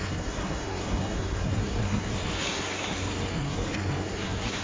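Loud wind buffeting the microphone over the wash of surf, with the rush of a wave sliding up the sand swelling about two and a half seconds in.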